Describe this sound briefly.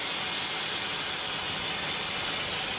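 Steady, loud mechanical hiss of running factory machinery.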